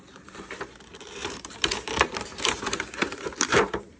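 Crinkling and clicking of plastic as a clear plastic Cirkul water bottle is handled in its packaging. The clicks come in an irregular quick run that gets busier and louder about one and a half seconds in.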